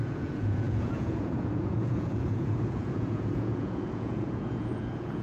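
Steady city street background: a low, even rumble of traffic with a constant hum underneath.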